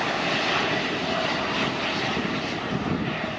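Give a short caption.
Boeing 787 Dreamliner's twin Rolls-Royce Trent 1000 turbofans at take-off thrust as the jet climbs away: a steady, loud rushing jet noise with a faint whine that slowly falls in pitch.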